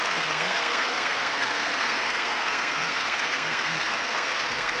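A large audience applauding steadily, a dense even patter of many hands clapping.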